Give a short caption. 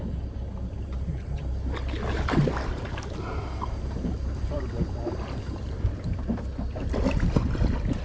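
Steady low rumble of a boat's engine running, with wind on the microphone and faint voices.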